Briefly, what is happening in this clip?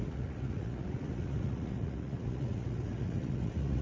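Car on the move, heard from inside the cabin.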